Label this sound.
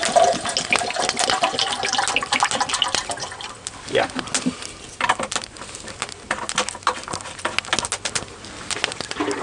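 pouring water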